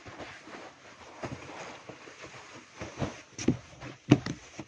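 Rustling and several dull thumps, strongest in the second half, as the foam blocks of a polyester-covered kids' sofa-bed are handled and shifted, with the camera jostled.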